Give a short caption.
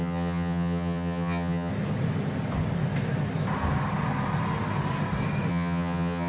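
A steady low hum from a running kitchen appliance, with a few faint clicks and knocks.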